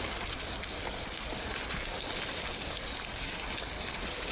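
Bicycle rolling along a gravel path: tyres crunching with a dense crackle over a steady low rush of wind on the microphone.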